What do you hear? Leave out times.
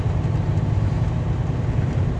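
Truck cab interior while driving.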